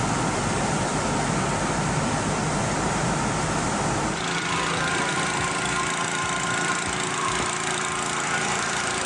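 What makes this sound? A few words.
machinery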